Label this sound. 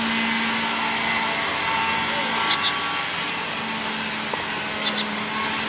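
machine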